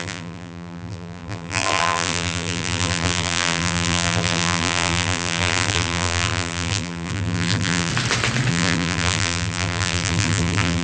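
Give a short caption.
Clear plastic wrap on a cardboard parcel crinkling and rustling as it is cut with scissors and pulled back by hand, in irregular crackles.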